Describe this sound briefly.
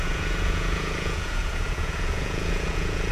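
A motorcycle ridden along a road, heard from a camera held close to the riders: a steady low rumble of engine and wind on the microphone.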